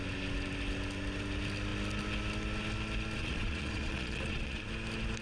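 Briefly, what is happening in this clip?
Sport motorcycle's engine running at cruising speed on a wet road.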